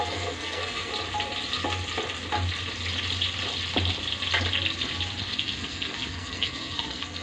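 Masala of onion, ginger-garlic paste and red chili powder sizzling and crackling in hot mustard oil in an open aluminium pressure cooker, with a few light clicks of a spoon stirring and a steady low hum underneath.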